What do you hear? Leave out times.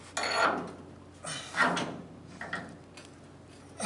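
Bolts and washers clinking against each other and against the steel transaxle mount as they are handled and fitted into a VW transmission mounting.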